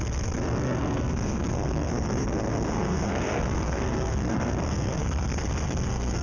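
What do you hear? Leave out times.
1940 Waco biplane in flight, heard from the open cockpit: the steady, loud drone of its radial engine and propeller under a constant rush of wind.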